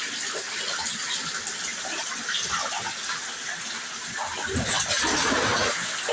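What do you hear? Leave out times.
Water running steadily into an alligator's indoor pool.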